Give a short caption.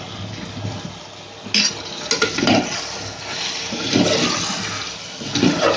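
Metal spoon stirring and scraping raw chicken pieces through onion and ginger-garlic masala in an aluminium pressure cooker on high flame, with several sharp clinks of the spoon against the pot's side over a steady wet sizzle.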